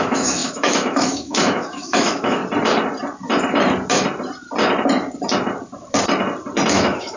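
Wooden spatula stirring food in a kadhai, scraping and knocking against the pan about twice a second, with one sharper knock about six seconds in.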